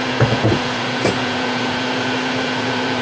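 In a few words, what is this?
machine hum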